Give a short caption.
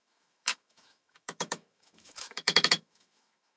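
A small hammer striking a round punch against the steel barrel at the brass front sight's base. The punch is peening the edges of the V-notch to close the groove and lock the sight in place.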